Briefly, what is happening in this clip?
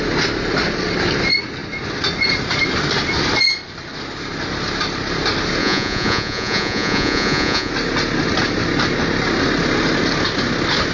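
Motorized rail trolley running along narrow-gauge track: its engine running steadily while the wheels clatter and rattle over the rails.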